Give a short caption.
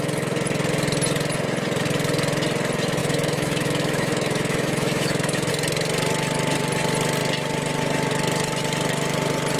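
Gravely two-wheel tractor engine running steadily under load as it drives a chain trencher digging through soil.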